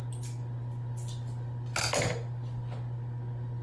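A few light clicks and one brief clatter about two seconds in, over a steady low hum: a cockatoo rummaging among toys in a plastic bin.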